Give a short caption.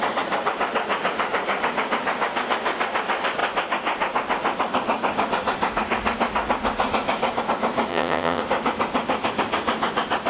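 BR Standard Class 4 2-6-0 steam locomotive working a train uphill, its chimney exhaust beating in a rapid, even rhythm. The sound grows louder as it nears and passes.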